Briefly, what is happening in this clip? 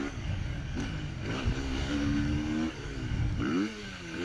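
Motocross dirt bike engine revving hard, its pitch climbing and dropping over and over as the throttle is opened and closed around the track.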